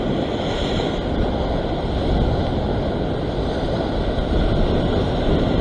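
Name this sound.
ocean surf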